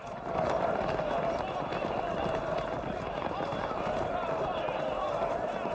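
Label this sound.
horses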